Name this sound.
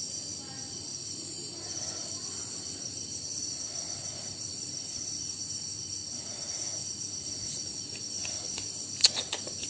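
insects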